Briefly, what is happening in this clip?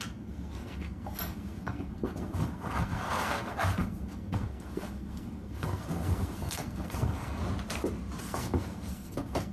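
Cardboard guitar shipping box and plastic packing handled during unboxing: scattered knocks and bumps with short scraping, rustling swishes.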